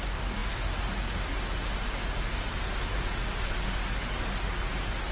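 Steady high-pitched chorus of crickets trilling without a break, over a low steady background rumble.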